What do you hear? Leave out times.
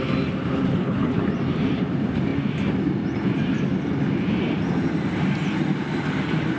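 Heritage Tait electric train moving past along the platform.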